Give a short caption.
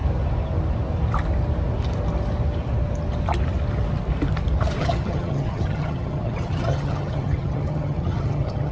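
Low wind rumble on the microphone with scattered splashes in shallow water as a hooked blue catfish thrashes and is grabbed by hand.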